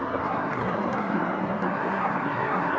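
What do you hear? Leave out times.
Steady, even rushing noise of small lake waves washing against a concrete seawall, with a faint low hum underneath.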